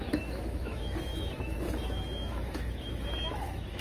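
Outdoor background noise: a steady low rumble with faint voices and a thin high-pitched tone that recurs about once a second.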